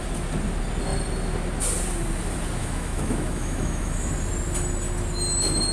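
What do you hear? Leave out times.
Steady low drone of a ship's deck machinery and crane in port, with scattered short high metallic squeals and a few clicks.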